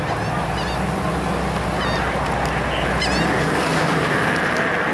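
Classic AMC Javelin's engine running at a slow crawl as the car rolls toward the listener, a steady low rumble that grows a little louder near the end, with short high bird chirps over it.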